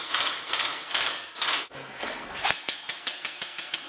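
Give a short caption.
Airsoft rifles firing.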